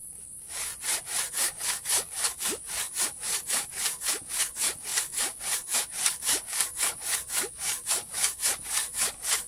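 Handsaw cutting through a block of very hard mangosteen wood, starting about half a second in and then going in fast, even strokes, about three and a half a second.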